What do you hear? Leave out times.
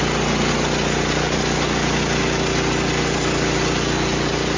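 Engine of a portable bandsaw sawmill running steadily while the band blade cuts along a weathered timber beam.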